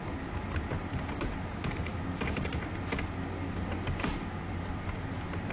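Computer keyboard keys being typed at an unhurried, uneven pace: a string of separate clicks, a few a second, over a steady low hum.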